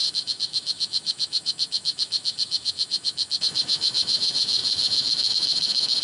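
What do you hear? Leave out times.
Blue jeans poison dart frog (Oophaga pumilio) calling.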